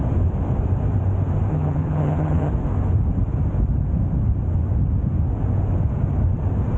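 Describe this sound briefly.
Car driving at a steady pace: a constant low rumble of road and engine noise.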